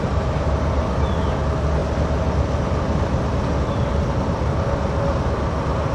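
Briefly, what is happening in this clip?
Diesel-hauled stone train of hopper cars moving slowly during unloading: a steady low rumble with a thin squeal held over it that drifts slightly in pitch.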